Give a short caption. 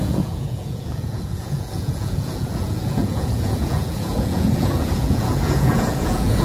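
Steam locomotive, a BR Standard Class 5, moving slowly along the platform road, growing louder as it draws closer.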